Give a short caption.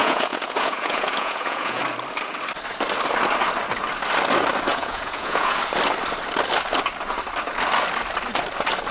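Many snail shells clicking and clattering against each other and against a metal basin as handfuls of snails are picked through and sorted, a dense, unbroken run of small clicks.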